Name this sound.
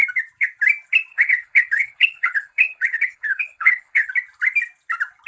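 bulbul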